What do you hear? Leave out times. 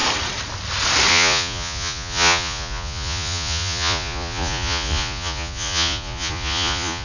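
Ridgid K-60 sectional drain-cleaning machine: irregular clattering and rustling as its cable sections are handled.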